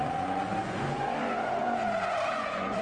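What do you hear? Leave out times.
A car spinning donuts: its engine revs up and down again and again while the tyres squeal and skid on the pavement.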